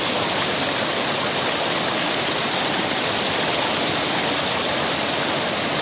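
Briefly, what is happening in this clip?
Shallow mountain stream running over rocks and small cascades, a steady rush of water.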